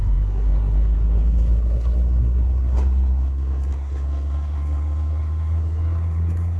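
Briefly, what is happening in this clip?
Vintage bus engine running under way, heard from inside the lower saloon.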